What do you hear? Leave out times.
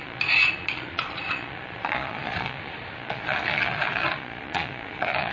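Steel spoon scraping milk cream out of a bowl and stirring it into milk in a metal pan, with irregular clinks and scrapes of metal on the pan.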